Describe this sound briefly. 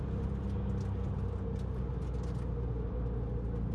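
Porsche 911 (996) flat-six engine running at a steady cruise, with tyre and road noise.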